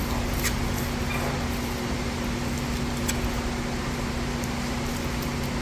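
Steady mechanical hum of a fan or air-conditioning unit, with a low, even tone, and a couple of faint clicks.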